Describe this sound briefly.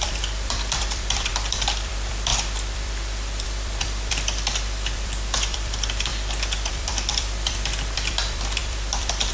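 Typing on a computer keyboard: keystrokes clicking in short irregular runs with brief pauses between them, over a steady low hum.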